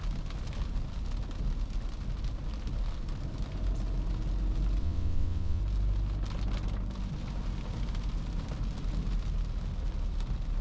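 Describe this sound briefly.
2013 Toyota Fortuner's 3.0-litre D-4D four-cylinder turbodiesel and tyres on a wet road, a steady low rumble with rain hiss over it while driving.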